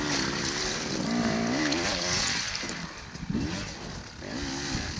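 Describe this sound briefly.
Dirt bike engines revving as they climb, their pitch wavering up and down in surges, over a constant low rumble.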